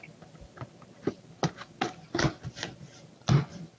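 Trading cards being handled and flipped through by hand: a few faint, scattered clicks and taps, the loudest about three and a half seconds in.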